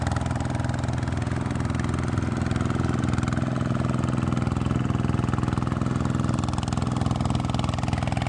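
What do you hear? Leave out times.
Vikyno RV125-2 hand tractor's single-cylinder diesel engine running steadily under load while its cage wheels churn through a flooded paddy field.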